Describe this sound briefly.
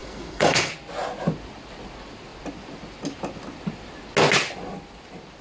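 Pneumatic nailer firing into drawer-box wood.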